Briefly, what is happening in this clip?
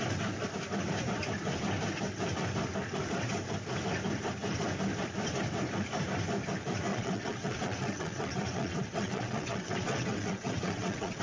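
Railway track-laying machine running steadily, a continuous mechanical din without pauses.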